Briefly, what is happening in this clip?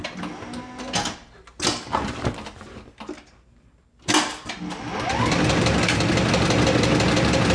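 Sewing machine stitching leather, running steadily.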